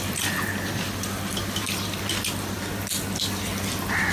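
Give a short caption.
Close-up eating sounds: wet chewing and lip-smacking, and fingers mixing rice on steel plates.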